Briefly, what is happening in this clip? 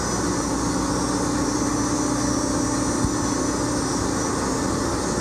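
Peerless HS28HD triple roller bar dough mixer running empty, its drive humming steadily as the bowl tilts.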